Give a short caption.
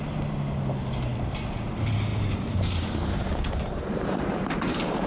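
City transit bus approaching along the road, its engine running with a low hum that grows gradually louder as it nears.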